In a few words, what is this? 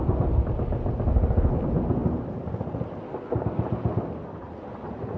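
boom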